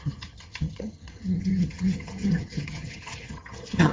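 Toothbrush bristles scrubbing a dog's teeth: faint, soft scratchy scrapes and clicks. In the middle come four short low hums from a voice.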